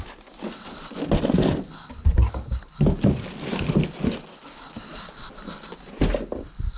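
Cardboard boxes and foam packaging being handled: irregular rustling and scraping with light knocks, and a heavier thump about six seconds in as a box is set down or bumped.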